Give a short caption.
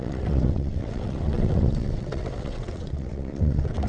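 Wind buffeting a helmet-mounted action camera's microphone during a fast downhill mountain bike descent, with tyres rolling over dirt and rocks and the full-suspension bike rattling in sharp clicks.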